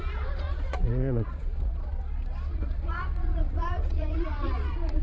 (f)luisterfoon tijdens huttenbouwdag
de (f)luisterfoon tijdens de huttenbouwdag
children building huts and speaking through sounding tubes